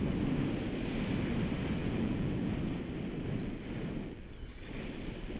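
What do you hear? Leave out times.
Airflow of a paraglider in flight buffeting the camera microphone: a loud, uneven low rushing that swells and eases.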